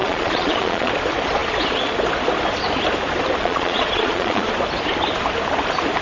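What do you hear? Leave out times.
Steady rushing noise like a flowing stream.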